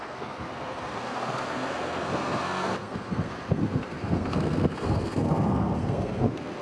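Wind buffeting a camcorder microphone over the noise of a car driving on the street. About three seconds in, the sound changes abruptly to an uneven, gusty low rumble.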